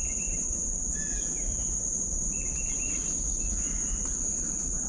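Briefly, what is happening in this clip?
Insects droning in summer woods: a continuous high buzz.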